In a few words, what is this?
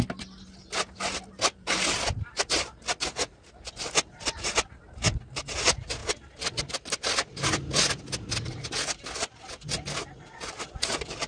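spatula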